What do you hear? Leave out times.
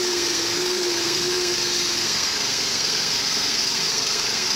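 Small engine running steadily, belt-driving a rewired Fisher & Paykel Smart Drive washing machine motor as a generator under test.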